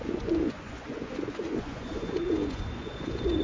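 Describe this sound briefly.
Feral rock pigeons cooing: many overlapping low, rolling coos, coming thick and fast through most of the stretch, over a steady background hiss.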